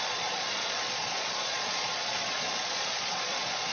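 Handheld hair dryer running with a steady rush of air and a faint steady whine.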